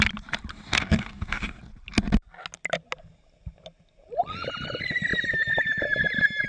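Water splashing and sloshing against a waterproof action camera bobbing at the surface. After a short lull, once the camera is under water, a steady whine with rapid pulsing comes in and sags slightly in pitch.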